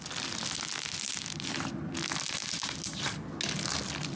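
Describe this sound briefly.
Hands squishing and stretching a big batch of slime packed with foam beads, giving irregular bursts of squishing and crunching.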